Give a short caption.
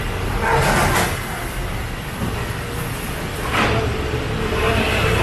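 A kitchen knife cutting small fruits on a plastic cutting board, with a few short knocks of the blade and fruit on the board.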